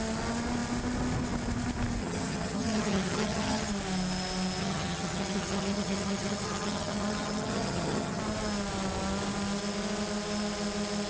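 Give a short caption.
DJI Phantom quadcopter's motors and propellers buzzing loudly close to the microphone in flight.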